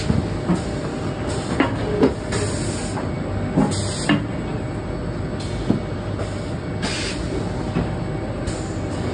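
Cardboard-sheet palletizing line running: a steady hum of conveyor machinery, with short hisses of compressed air every one to three seconds and a few light knocks.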